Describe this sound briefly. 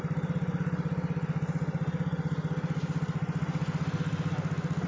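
Yamaha Mio J scooter's single-cylinder four-stroke engine idling with an even pulse, free of the clattering knock it had when its spark plug was loose.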